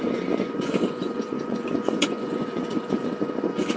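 Diamond-film hone on a guided sharpening jig rubbed back and forth along a ceramic knife edge, heard in fast motion as a continuous grainy scraping, with a sharp click every couple of seconds.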